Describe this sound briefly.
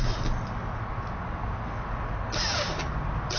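Cordless drill running in short trigger bursts.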